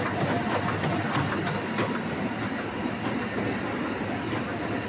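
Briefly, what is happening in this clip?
Heidelberg four-colour sheet-fed offset printing press running: a steady mechanical clatter.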